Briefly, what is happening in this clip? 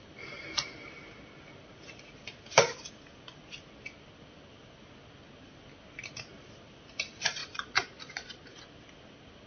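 Tarot cards being handled and laid down on a wooden table: a run of light, irregular clicks and taps.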